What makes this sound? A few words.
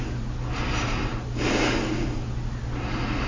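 breathing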